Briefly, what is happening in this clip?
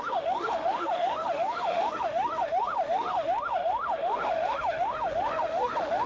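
A siren sounding in a fast yelp.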